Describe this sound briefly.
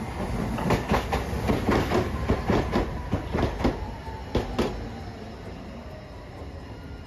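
A Hiroden 3900-series articulated tram runs past close by and slows.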